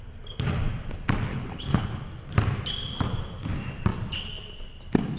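A basketball dribbled on a hardwood gym floor, a steady bounce roughly every two-thirds of a second, with short high sneaker squeaks on the boards between bounces.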